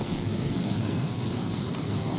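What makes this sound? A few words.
insect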